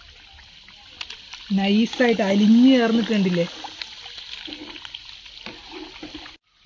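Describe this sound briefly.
Hot oil bubbling and sizzling in a steel kadai with pieces of chewing gum frying in it, a steady hiss throughout. A voice comes in over it in three short phrases.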